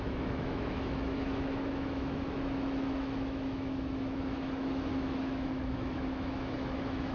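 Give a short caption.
Large diesel harvest machinery running, either the combine or the tractor with its grain cart.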